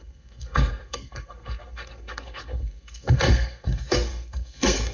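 Silicone spatula stirring chocolate chips into thick batter and scraping the sides of a stainless steel mixing bowl, in irregular strokes, with the sharpest scrapes in the second half.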